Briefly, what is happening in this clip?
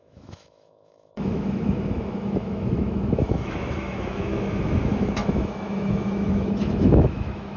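Motor vehicle running, a steady engine hum over rumbling noise with a few knocks.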